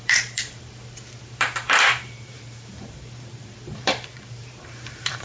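Sharp clicks and metal clinks from a key ring, a fob's mechanical key and a screwdriver handled on a hard tabletop. The loudest is a clatter about two seconds in that rings briefly, with lighter clicks before and after.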